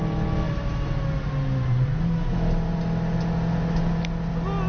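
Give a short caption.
Suzuki Swift Stage 2's engine heard from inside the cabin, running hard at high revs on track.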